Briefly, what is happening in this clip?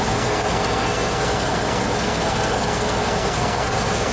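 T-150K tractor's diesel engine idling steadily, a constant low rumble with a steady whine over it.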